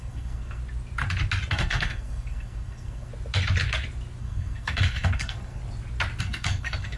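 Keystrokes on a computer keyboard, typed in several quick runs with short pauses between them, over a faint steady low hum.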